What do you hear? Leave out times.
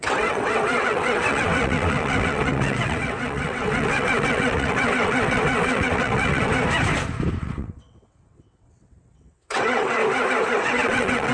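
A truck's engine being cranked for a cold start at about 8 degrees.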